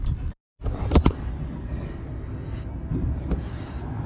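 A wrench working the bleeder screw on a rear brake caliper while bleeding the brakes: two sharp metal clicks a little over a second in, then soft rubbing and short hissing sounds.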